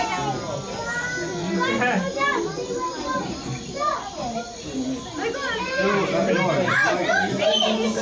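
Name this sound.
children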